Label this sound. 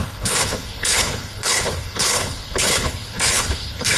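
ratchet wrench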